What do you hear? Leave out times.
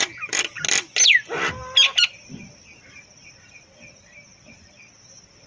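Common mynas calling.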